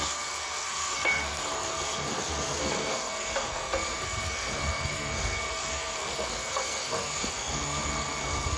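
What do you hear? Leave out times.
Battery-powered pressure washer running, its motor and pump giving a steady whine while the water jet hisses and spatters against the underside of a metal mower deck.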